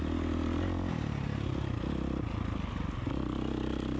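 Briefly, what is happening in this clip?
2023 Husqvarna FX350's 350 cc single-cylinder four-stroke engine running under way on a dirt bike, its revs rising and falling with the throttle.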